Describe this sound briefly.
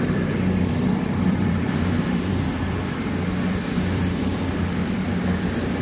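Two coupled CrossCountry diesel train units moving through the station: a steady engine hum with a thin high whine above it. The whine lifts slightly early on, holds.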